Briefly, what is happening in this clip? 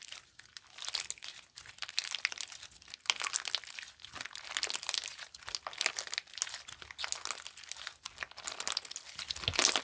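Slime being pressed and squished by hand, making crinkly, crackling pops.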